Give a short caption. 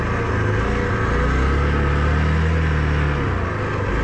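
Small all-terrain vehicle engine running under load while being ridden, its engine speed rising and falling again and again.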